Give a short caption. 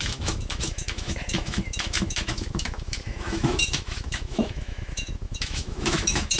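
Scattered light clicks and clinks of a glass jar knocking on a terrazzo floor as a whippet noses at it.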